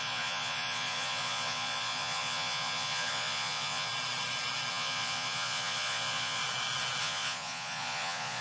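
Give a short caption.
Angle grinder running steadily.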